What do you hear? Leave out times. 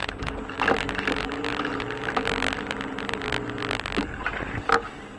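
A car in motion, heard from inside.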